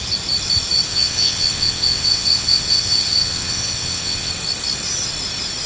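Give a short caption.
Insects chirping steadily in fast pulsed trains at a few fixed high pitches, several overlapping.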